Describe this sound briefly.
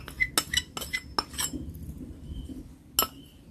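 Spoon clinking against a stainless steel mixing bowl and a small cup while cornstarch is tipped in.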